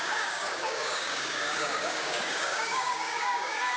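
Several radio-controlled dirt oval race cars running together, their motors whining, the pitch rising and falling as they speed up and slow around the oval, over crowd chatter.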